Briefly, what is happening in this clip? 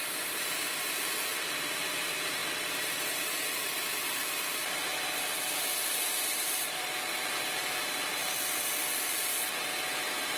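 Belt grinder running with a wooden knife handle pressed against the sanding belt.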